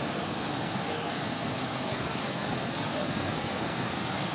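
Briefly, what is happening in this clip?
Muddy floodwater overflowing a dam's spillway and churning at its foot: a steady, loud rushing.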